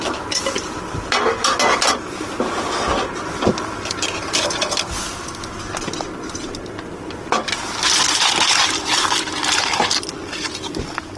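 Aluminium camp cookware clinking, with several sharp metal clinks as the pot lid is lifted off and set down, then aluminium foil crinkling as it is peeled off a bowl.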